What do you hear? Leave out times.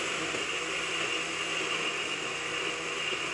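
Electric countertop blender starting up and running steadily, grinding yogurt, gram flour, spices and water into a smooth kadhi batter.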